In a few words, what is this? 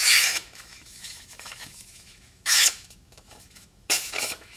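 knife cutting paper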